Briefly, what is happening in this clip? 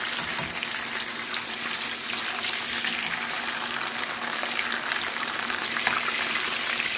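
Marinated pork chops sizzling in a frying pan with garlic butter, a steady hiss with scattered pops and crackles.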